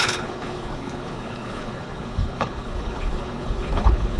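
A steady machine hum runs throughout. A sharp metallic click comes just after the start, and a couple of lighter knocks from candy-cutting equipment follow later.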